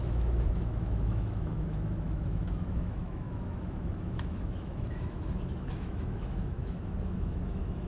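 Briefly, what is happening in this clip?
Steady low rumble of street traffic.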